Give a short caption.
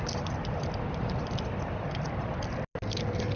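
Footsteps walking on a gritty paved path, with rustling and small clicks from a hand-held phone, over a steady outdoor background.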